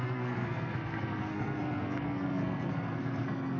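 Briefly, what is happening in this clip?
Snowmobile engine heard up close from on board the sled, its pitch rising and falling again and again as the throttle is worked.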